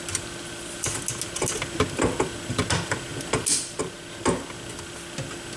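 Irregular clicks and taps of small parts and wires being handled as the Philips 212 turntable's circuit board is fitted back into its chassis. The clicks bunch up in the middle, the sharpest about three seconds in, over a faint steady hum.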